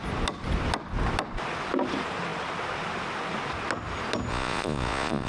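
Claw hammer striking a weathered barn-wood board: five sharp blows about two a second, a pause of nearly two seconds, then four more.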